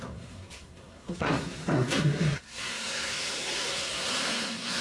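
A gypsum drywall sheet being cut to size and folded along its score line. A few sharp cracks and knocks come about one and a half seconds in, then a steady scratchy scraping for about two seconds.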